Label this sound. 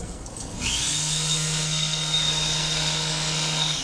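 sink faucet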